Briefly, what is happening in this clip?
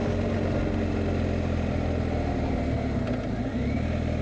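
Motorcycle engine under way, its pitch rising and falling with the throttle.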